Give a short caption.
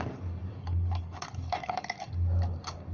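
Small metallic clicks, clinks and scrapes of needle-nose pliers working against the steel housing of a car radiator fan motor, pulling out the wire that holds the motor's carbon brushes back. Two sharper clinks stand out.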